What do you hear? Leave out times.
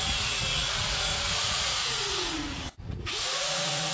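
Electric angle grinder running an abrasive disc against the rusty metal parts of an antique egg scale: a steady motor whine over a harsh rasping scrape.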